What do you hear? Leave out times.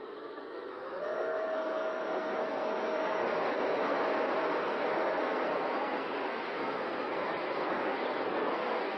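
Twin 80 mm electric ducted fans of a Freewing MiG-29 RC jet spooling up to takeoff power.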